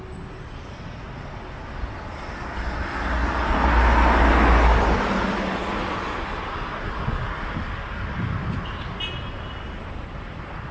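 A road vehicle passing by: tyre and engine noise with a deep rumble swells to a peak about four and a half seconds in and fades away, over a steady background of traffic noise.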